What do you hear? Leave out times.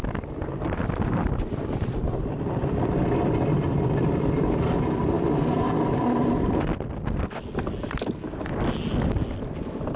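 Wind buffeting the microphone over the steady rumbling rush of an ice boat's runners sliding fast across lake ice while under sail.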